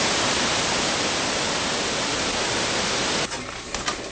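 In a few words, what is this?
wind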